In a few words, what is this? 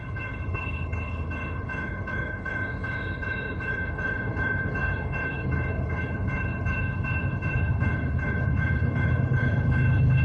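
crossing bell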